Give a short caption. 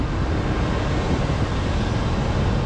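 Car driving in the rain: steady road and tyre noise on wet pavement.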